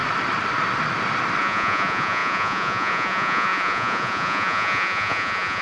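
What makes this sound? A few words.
wind noise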